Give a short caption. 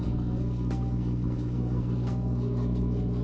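A sportfishing boat's engine runs with a steady low drone, with scattered light clicks over it.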